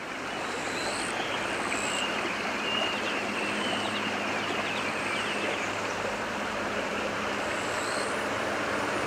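Steady outdoor background noise fading in from silence, with faint high chirps scattered through it.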